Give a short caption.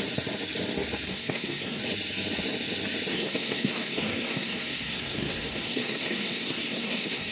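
Chicken hearts deep-frying in a small wok of hot oil: a steady sizzling hiss, with the light clicks of a metal spatula stirring now and then.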